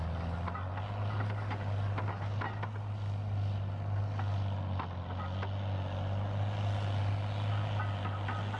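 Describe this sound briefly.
Heavy diesel logging machine engine running steadily under load. Its pitch sags and recovers a few times as it lugs.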